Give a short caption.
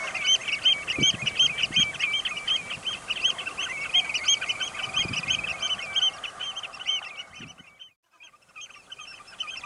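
Dawn chorus of wading birds, with many rapid, repeated high calls overlapping.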